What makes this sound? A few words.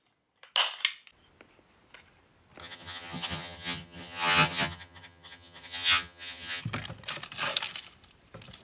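paper punch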